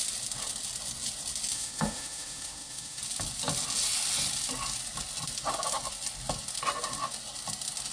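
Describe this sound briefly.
Shiitake mushroom jeon frying in a pan over very low heat, a gentle steady sizzle with scattered small clicks.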